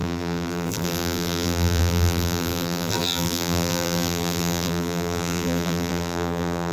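Paratha frying in fat on a tawa, a steady sizzle, with a sharp click about half a second in and a louder clatter around two and a half seconds in as it is handled and turned.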